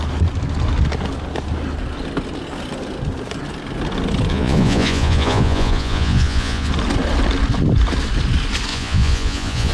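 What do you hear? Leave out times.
Mountain bike riding along a dirt trail covered in dry leaves: tyres rolling over the leaves and the bike rattling, with wind buffeting the microphone.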